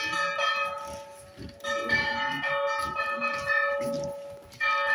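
Temple bell (ghanta) being rung over and over, clanging with a long ringing tone between strokes; fresh bursts of strikes come about two seconds in and again near the end.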